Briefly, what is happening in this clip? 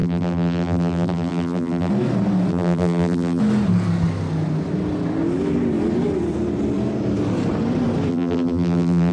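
Vintage winged sprint car engines running laps of a dirt oval.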